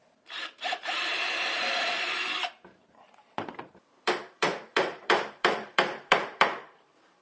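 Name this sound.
drill and hammer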